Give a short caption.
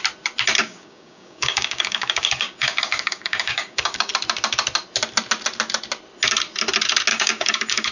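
Continuous fast typing on a GK61 mechanical keyboard with Gateron optical switches: a dense clatter of key presses.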